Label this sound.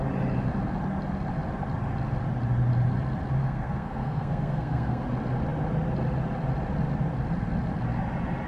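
car engine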